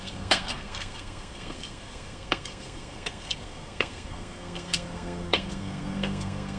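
Footsteps on a walkway: sharp, uneven clicks, about one or two a second, with a faint low hum in the second half.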